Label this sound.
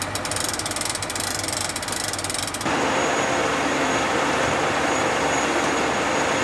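grain conveyor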